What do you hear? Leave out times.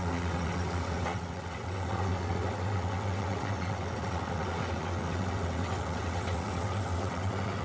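Heavy diesel machinery running steadily under load.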